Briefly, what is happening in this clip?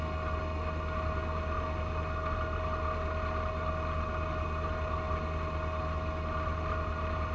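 John Deere 1025R compact tractor's three-cylinder diesel running steadily under load, driving a front-mounted 54-inch snow blower through wet snow, with a steady whine over the low engine drone.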